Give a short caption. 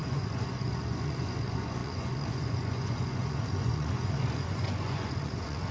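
Steady low hum over a hiss of background noise: continuous room ambience.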